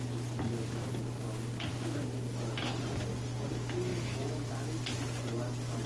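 Wooden spatula stirring and tossing fried rice in a wok, with a light sizzle and about five sharp knocks of the spatula against the pan, over a steady low hum.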